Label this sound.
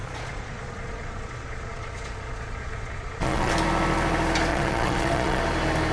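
tractor engine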